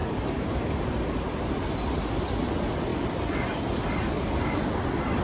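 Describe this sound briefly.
Outdoor city ambience: a steady low background rumble.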